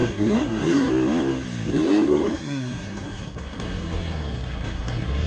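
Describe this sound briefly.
Sherco 300 dirt bike engine revving up and down on the throttle as it is ridden.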